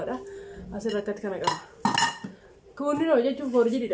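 A pot and its lid being handled, with two sharp clinks about two seconds in, under a woman talking.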